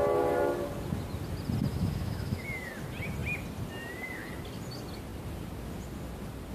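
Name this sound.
train horn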